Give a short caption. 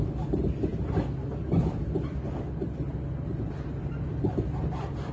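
Regional train running along the track, heard from inside the carriage: a steady low rumble of wheels on rail, with frequent short knocks and rattles.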